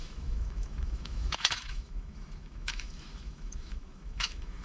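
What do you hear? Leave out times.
Small twigs and sticks snapping and cracking, with a twig fire burning in a folding steel hobo stove.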